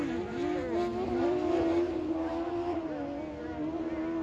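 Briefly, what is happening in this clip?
Autograss racing car engines running hard around the track, their note rising and falling as the drivers get on and off the throttle through the bends.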